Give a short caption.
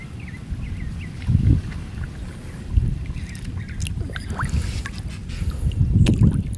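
Koi splashing and slurping at the water surface as they take pellets from a hand, with water sloshing around the hand.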